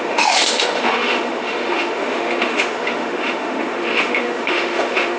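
A crisp, crunchy bite into a whole fresh cucumber about half a second in, followed by scattered crunching as it is chewed close to the microphone.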